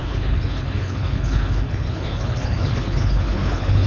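Outdoor background noise: a steady low rumble with a few faint, short high chirps above it.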